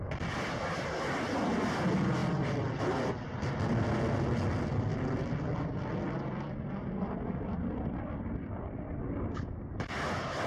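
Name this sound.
missile launch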